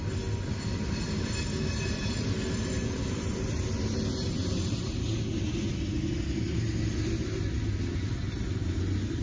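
Freight cars of a CSX manifest train rolling past: a steady rumble of steel wheels on the rails. A high-pitched wheel squeal starts just before the end.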